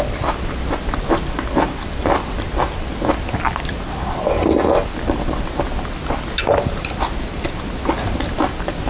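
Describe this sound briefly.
Close-up eating sounds: steady chewing with small wet clicks, broken by several louder crisp crunches as a pan-fried green onion pancake (buchimgae) is bitten.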